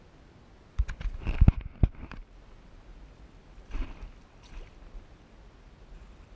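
A hooked fish splashing and thrashing at the water's surface as it is landed by hand: a cluster of splashes and sharp knocks about one and a half seconds in, then another splash a few seconds later.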